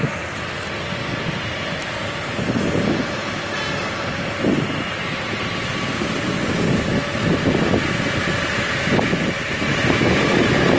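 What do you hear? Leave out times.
Steady drone of a ship's engines and machinery while underway, with a few held tones. Irregular gusts of wind buffet the microphone.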